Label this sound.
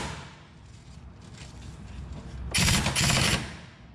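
impact wrench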